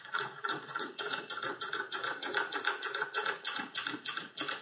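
A steel bolt wiggled back and forth by hand in a vise, its nut and threads clicking steadily at about four to five clicks a second as the right-hand-threaded nut walks itself loose: mechanical precession.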